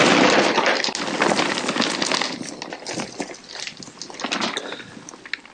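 Shredded rubber mulch, with spent lead airgun pellets mixed in, pouring out of a tipped plastic box into a plastic case. It starts as a dense rush of rattling and after about a second thins out into scattered clicks and ticks.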